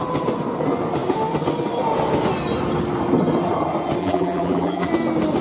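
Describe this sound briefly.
Train running, heard from inside a carriage: a steady rumble and rattle with the clickety-clack of the wheels and thin drawn-out squealing tones that slowly slide in pitch.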